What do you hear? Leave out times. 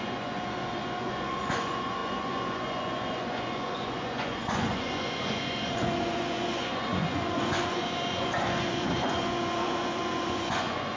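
Yaskawa industrial robot arm working beside a tube bender: its servo motors whine in short stretches as it moves between poses, over a steady machine hum.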